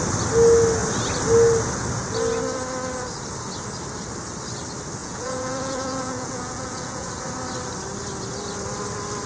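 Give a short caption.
Summer garden ambience.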